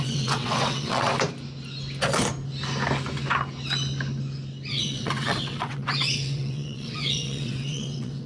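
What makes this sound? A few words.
resin brush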